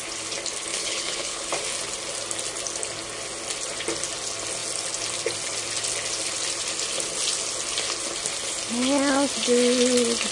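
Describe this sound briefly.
Flour-coated chicken drumsticks deep-frying in hot oil in a pot.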